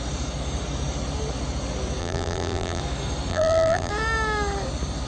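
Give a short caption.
Steady drone of night insects.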